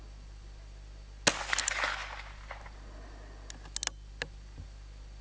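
A single .22 LR shot from a revolver-action carbine about one and a half seconds in, with a trailing echo. About two seconds later comes a short run of sharp metallic clicks as the hammer is thumbed back and the cylinder turns to the next round.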